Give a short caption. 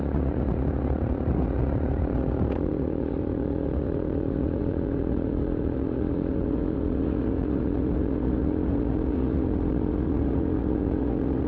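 Motorcycle engine running steadily at cruising speed under a rush of wind and road noise.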